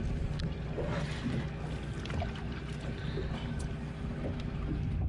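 Boat engine idling steadily with wind on the microphone, with a few faint clicks and a short low thump near the end.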